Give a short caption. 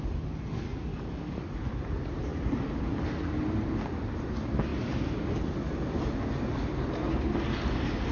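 Street ambience.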